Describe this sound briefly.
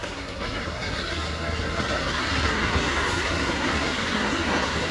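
VIA Rail F40PH-2D diesel locomotive and LRC passenger cars passing at speed.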